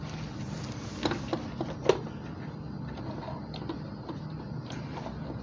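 Light clicks and a few sharper taps of hands handling an infusion pump's plastic housing, over a steady low hum.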